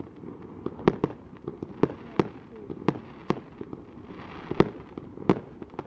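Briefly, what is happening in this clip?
Fireworks bursting at a distance.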